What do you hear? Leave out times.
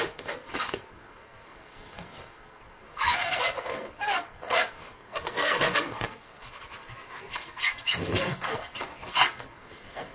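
Inflated latex balloon being handled and written on with a marker pen: irregular short squeaks and rubs of pen tip and fingers on the rubber.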